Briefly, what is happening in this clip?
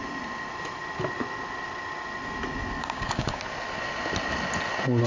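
Scattered clicks and knocks from hands working the plastic chassis and main circuit board of a Sony SL-5000 Betamax VCR as the board is raised, over a steady faint high whine.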